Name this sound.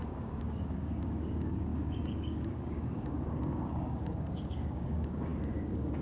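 outdoor ambience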